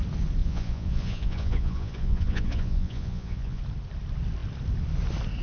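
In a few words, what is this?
wind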